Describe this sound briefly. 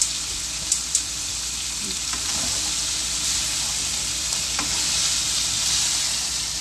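Cauliflower and potato sizzling in hot oil in a nonstick wok while a plastic spatula stirs and turns them, a steady high hiss.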